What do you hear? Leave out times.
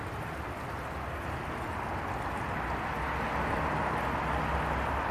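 Shallow stream flowing over stones, a steady rushing wash of water.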